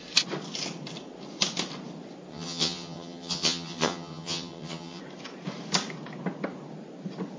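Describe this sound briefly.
Thin wooden strips and offcuts being handled on a workbench.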